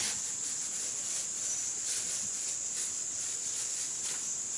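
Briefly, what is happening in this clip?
Steady high-pitched chorus of insects such as crickets, with a few sharp knocks and clicks over it.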